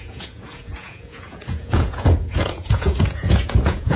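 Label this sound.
thumps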